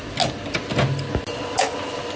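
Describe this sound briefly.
Hard plastic PET preforms clicking and clattering as they are pushed onto the spindles of a rotating preform heater, in irregular knocks with a few louder clusters. A steady machine hum runs underneath.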